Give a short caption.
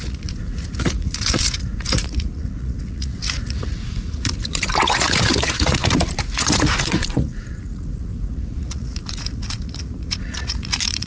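Close handling sounds on a kayak as a caught fish is unhooked and the lure and line are handled: scattered clicks, taps and rustles over a steady low rumble.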